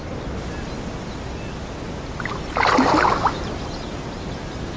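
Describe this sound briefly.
Hooked pike splashing at the water's surface beside the boat while it fights the line.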